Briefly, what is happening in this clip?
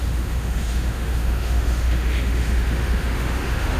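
Steady low outdoor rumble with a few short, high bird chirps scattered through it.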